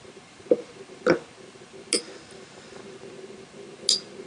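Four faint, sharp computer mouse clicks, irregularly spaced, over a faint steady hum of room tone.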